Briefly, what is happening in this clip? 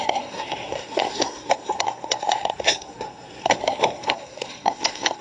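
Parkside Performance 20V cordless rotary hammer drill.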